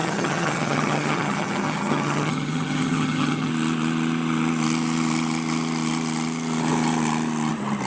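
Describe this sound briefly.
Sonalika DI 50 RX Sikander tractor's diesel engine running under load while pulling a rotavator through the soil.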